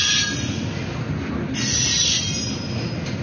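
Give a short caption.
Union Pacific intermodal and auto rack freight cars rolling past with a steady rumble. Over it, high-pitched wheel squeal comes and goes in repeated bursts.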